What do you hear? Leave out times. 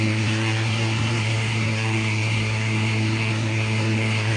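Old truck engine running hard under load on a steep climb, giving off black exhaust smoke.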